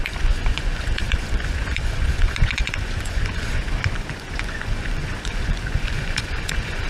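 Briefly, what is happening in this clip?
Rain falling on a river, a steady hiss, with irregular sharp taps of raindrops striking the camera housing close to the microphone.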